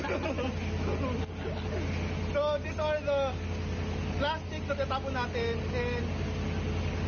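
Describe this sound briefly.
A boat's engine running steadily with a low hum, along with wind and water noise.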